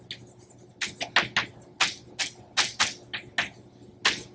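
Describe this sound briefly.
Chalk writing on a blackboard.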